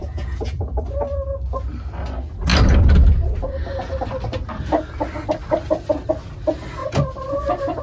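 Chickens clucking, many short repeated notes, with a single loud knock about two and a half seconds in.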